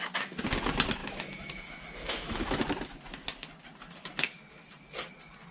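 Turkish tumbler pigeons being handled and flapping their wings: a quick flurry of rustling wingbeats in the first half, then a single flap or two near the end.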